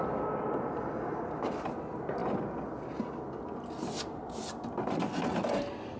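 Cast iron skillet lifted out of a vinegar-and-water rust soak in a plastic tote, water running off it, with a few knocks and scrapes of the pan against the tote, clustered near the end.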